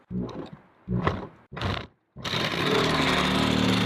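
Reciprocating saw cutting through painted plywood. There are three short bursts of the saw in the first two seconds. After a brief pause it runs steadily from about two and a half seconds in as the blade cuts through.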